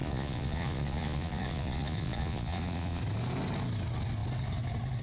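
Classic car engines running at low speed as the cars roll slowly past, a steady low rumble that rises a little in pitch about three to four seconds in, under a constant hiss.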